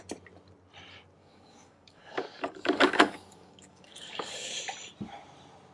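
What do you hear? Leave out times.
Plastic jug and measuring cup being handled.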